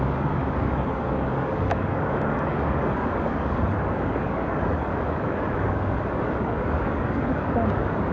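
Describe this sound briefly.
Steady outdoor ambience from a hilltop over a city: a constant hum of distant traffic with uneven low rumbling from wind on the camcorder microphone.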